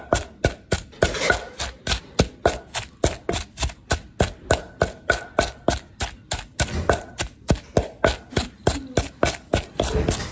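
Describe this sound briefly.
Wooden pestle pounding ingredients in a wooden mortar.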